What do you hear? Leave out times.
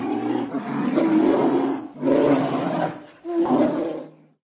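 Bear growling.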